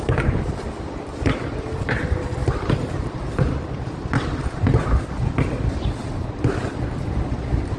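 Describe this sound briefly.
Basketball bouncing on a hard outdoor court as it is dribbled: about a dozen sharp bounces at an irregular pace.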